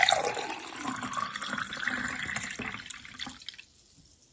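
A milky drink poured into a tall drinking glass, a steady splashing pour that stops about four seconds in as the glass fills to the brim.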